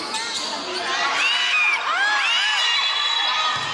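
Basketball game sounds: sneakers squeaking in a flurry of short chirps on the court floor, with the ball bouncing, over the steady chatter of a crowd in a large hall.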